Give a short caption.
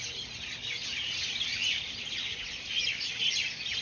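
Dense evening chorus of many small birds gathering to roost, chirping and twittering without a break.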